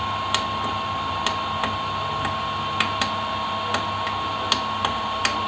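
Anet A8 3D printer's LCD panel push buttons clicking as they are pressed to step through the menu, about ten presses at an uneven pace over a faint steady high whine. The buttons now respond, with the faulty LCD connector cable replaced.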